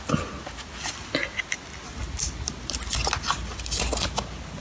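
Small clicks and handling noise of a Lightning cable being fitted into an iPhone 11's charging port, several light clicks with the sharpest about halfway through.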